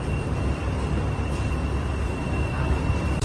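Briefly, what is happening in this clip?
Scania coach's diesel engine idling at a standstill, a steady low rumble.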